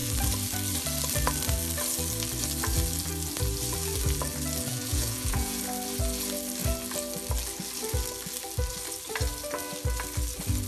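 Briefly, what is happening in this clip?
Garlic and ginger sizzling in hot oil in a stainless steel pan, being sautéed and stirred with a wooden spoon that clicks against the metal now and then.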